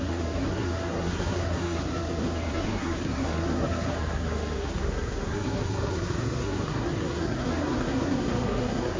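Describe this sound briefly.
ATV engine running under way, its pitch rising and falling with the throttle, over a steady hiss of heavy rain and wind.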